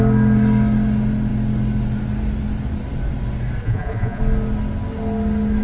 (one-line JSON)
{"title": "Berlin Bürknerstr., backyard window - churchbells and ambience", "date": "2020-10-03 12:10:00", "description": "Tag der Deutschen Einheit (German unity day), churchbells in the yard, ambience\n(Sony PCM D50, Primo EM172)", "latitude": "52.49", "longitude": "13.42", "altitude": "45", "timezone": "Europe/Berlin"}